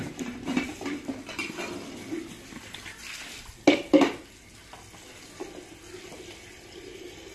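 Light clatter of containers being handled, with two sharp knocks about three and a half seconds in, then water running steadily from the tap at the base of a galvanized water tank into a bowl.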